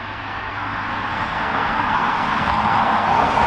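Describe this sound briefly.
Jet airliner engines at taxi power.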